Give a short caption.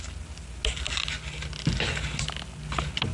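Rustling and crinkling of artificial flowers and leaves being handled and pressed onto a cardboard box, with a few scattered sharp clicks and taps.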